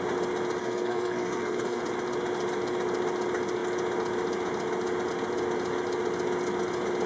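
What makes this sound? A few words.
lathe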